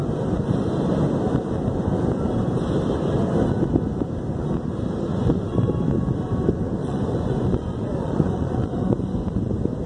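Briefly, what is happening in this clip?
Wind buffeting the microphone, a steady low, fluttering rush.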